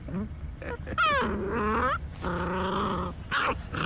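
Doberman puppies play-fighting: one gives a whining yelp that falls steeply in pitch, then a longer, steadier whining growl. About three seconds in comes a short, sharp yip, the loudest sound.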